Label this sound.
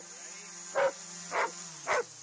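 dog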